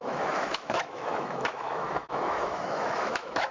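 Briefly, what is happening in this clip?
Skateboard wheels rolling on concrete, with repeated sharp clacks of the board popping and landing and the nose and front truck grinding along a wooden ledge. These are nose-blunt slides done over and over.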